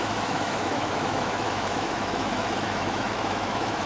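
Class 27 diesel locomotive's Sulzer engine running steadily at low power as the locomotive creeps slowly forward.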